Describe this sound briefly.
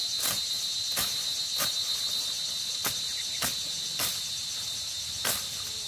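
Insects trilling steadily.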